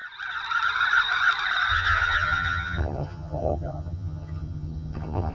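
Steady rushing water noise with a thin high whine, recorded by an underwater fishing camera as it moves through the water. About two and a half seconds in it cuts off abruptly and is replaced by the low, steady hum of a boat's motor.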